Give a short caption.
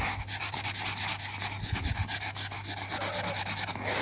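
Sharpie marker scratching across sketchbook paper in quick, repeated scribbling strokes, shading in an area.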